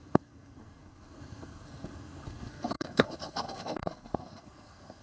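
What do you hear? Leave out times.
Scattered clicks, knocks and rubbing of handling on a boat's stern.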